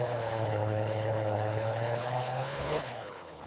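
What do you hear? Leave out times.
Echo CS-4510 two-stroke chainsaw cutting through a log at high revs, its pitch sagging and rising as the chain bites, in three long cuts with short drops in revs between them.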